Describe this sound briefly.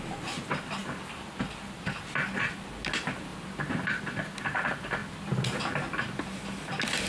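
Irregular clicks and taps of a kitten's paws and claws on a tabletop and against a plastic spinning-butterfly cat toy, with a faint steady hum beneath.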